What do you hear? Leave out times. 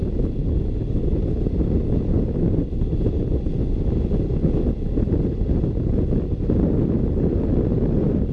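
Airflow buffeting the microphone of a camera mounted on a hang glider's wing in flight: a loud, steady, low rushing wind noise.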